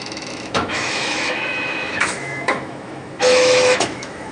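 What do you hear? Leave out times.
Zund cutter's 1 kW router module going through its change to manual router mode.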